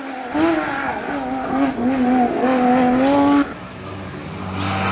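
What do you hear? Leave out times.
Rally car engines at high revs passing at speed on a closed stage, the engine note climbing and dropping again and again with gear shifts and lifts off the throttle.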